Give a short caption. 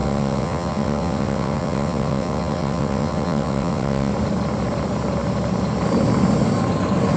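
Caterpillar C13 diesel engine of a NABI 40-foot transit bus idling steadily, heard from the rear seats inside the bus.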